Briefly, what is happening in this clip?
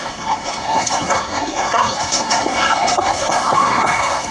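Hens clucking with scattered short calls.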